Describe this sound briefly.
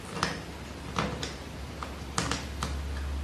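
Thread being wound around the nails of a string art board: faint, irregularly spaced light clicks and taps as the thread catches and slips over the nail heads, about eight in all, over a low steady hum.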